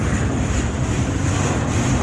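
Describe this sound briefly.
Double-stack intermodal container train rolling past: a steady rumble of steel wheels on rail.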